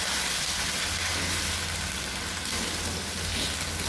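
Eggplant pieces in chili paste sizzling in a nonstick wok and stirred with a spatula: a steady frying hiss with a few soft scrapes, over a steady low hum.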